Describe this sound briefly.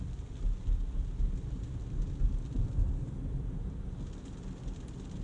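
Interior noise of a DongFeng Forthing T5 EVO SUV driving on a wet road: a steady low rumble of tyres and road with the engine underneath.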